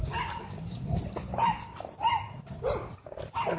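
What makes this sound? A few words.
dog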